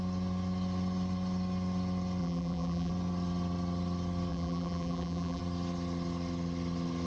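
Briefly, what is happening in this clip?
Vehicle engine running steadily under load while driving up a mountain pass road.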